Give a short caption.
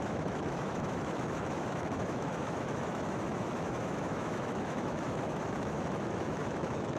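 Steady rush of wind and road noise from a motorcycle travelling at motorway speed, picked up by a camera mounted on the bike; no distinct engine note stands out, and the level stays even throughout.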